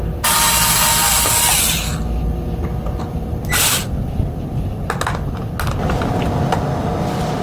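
Handling noise from the plastic body of a small underwater drone being turned over on a cloth-covered table: a sudden rushing scrape of about a second and a half, a shorter swish, then a few light clicks.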